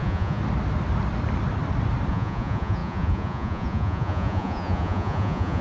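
Steady rushing noise of the swollen, fast-running Sacramento River in flood, mixed with a constant roar of road traffic.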